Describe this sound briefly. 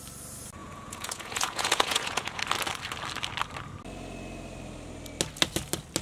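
A car tyre rolling over and crushing plastic butter tubs, squeeze-pop packets and candies. There are several separate bouts of cracking, crunching and crinkling, one after another, with short quieter gaps between them.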